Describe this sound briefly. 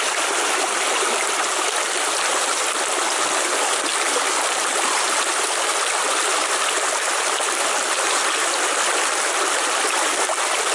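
Shallow stream rushing over rocks, a steady flow of running water.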